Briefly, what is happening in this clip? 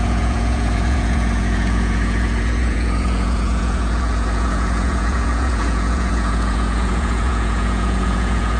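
A boat's engine idling, a steady low hum that does not change in speed.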